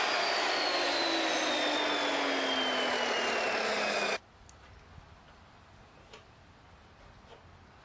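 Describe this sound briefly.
Ryobi sliding compound miter saw cutting thin white trim strips.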